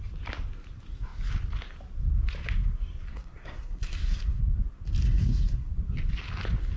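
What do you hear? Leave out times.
A wooden stick scratching lines and circles into a packed dirt floor in short, separate strokes, with shuffling footsteps on the dirt.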